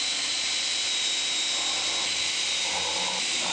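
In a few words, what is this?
power tool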